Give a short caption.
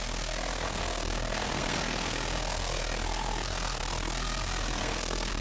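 A loud, unbroken wall of harsh, distorted noise filling every pitch, with a steady low hum underneath and faint held tones drifting in and out.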